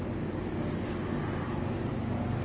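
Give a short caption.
An engine running at a steady speed, with no revving.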